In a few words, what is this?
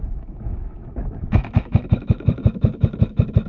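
airsoft gun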